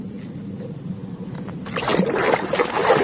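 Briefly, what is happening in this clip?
A few light plastic knocks as a toy is set down in a plastic basket.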